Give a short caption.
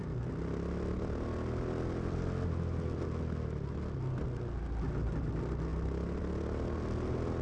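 Quarter midget's Briggs & Stratton Animal single-cylinder engine running hard, its pitch rising and falling again and again as the car goes around the turns and straights of a short dirt oval.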